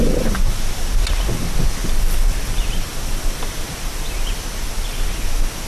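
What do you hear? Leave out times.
Outdoor ambience on a small fishing boat.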